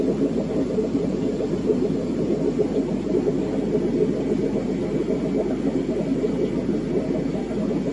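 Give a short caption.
Steady low hum and rush of fish-room aquarium equipment: air pumps driving the tanks' sponge filters, along with water filtration. It stays level with no breaks.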